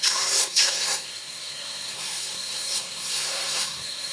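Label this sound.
wood lathe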